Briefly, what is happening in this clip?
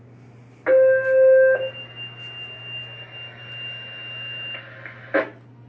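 Two-tone sequential fire dispatch page over a radio speaker.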